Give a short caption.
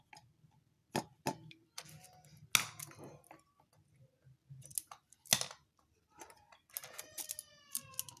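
Light metallic clicks and clinks of tools, brass fittings and gauge hoses being handled at a refrigerator compressor.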